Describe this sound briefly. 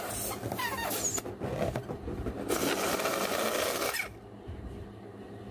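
Hands rubbing and stretching an inflated latex balloon while tying its neck in a knot.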